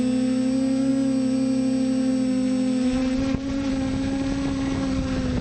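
Steady whine of the TBS Discovery Pro quadcopter's brushless motors and propellers as it descends to land, heard close up from its onboard camera. About halfway through, a rushing rumble of prop wash joins in as it nears the ground, with a single click soon after.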